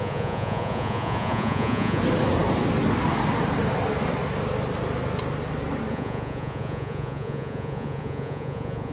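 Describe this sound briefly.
Insects droning in the forest: a steady, high-pitched whine.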